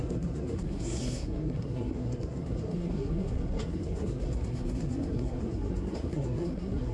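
Jet airliner cabin noise as the aircraft rolls along the runway: a steady loud rumble of engines and wheels, with faint regular knocks from the wheels over the pavement. A short hiss comes about half a second in.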